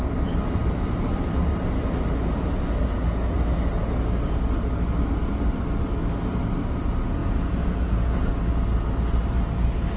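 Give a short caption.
Tokyo Metro 2000-series subway train standing at an underground platform: a steady, unchanging hum and low rumble with faint steady tones.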